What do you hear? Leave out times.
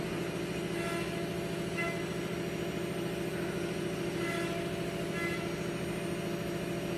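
A 5x8 ft CNC woodworking router runs while its spindle works a wooden board.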